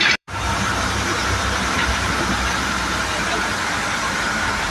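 MSRTC state-transport bus running on the road, heard from inside the cabin: a steady diesel engine drone with road noise and rattle. The sound drops out briefly just under half a second in.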